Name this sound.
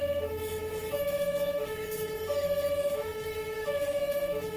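siren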